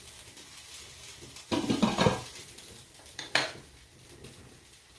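Cookware clattering as a glass pot lid and a wooden spatula knock against the pot and bowl: a quick cluster of knocks about two seconds in, then one sharper knock a little later, over a faint steady hiss.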